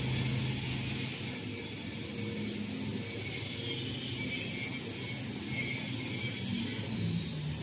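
Automatic toilet paper rewinder production line running: a continuous mechanical din with a high hiss over a low hum, a little quieter from about one and a half seconds in.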